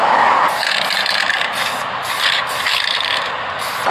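Aerosol spray paint can hissing briefly, cutting off under a second in, then the can's mixing ball rattling in three short bursts as it is shaken.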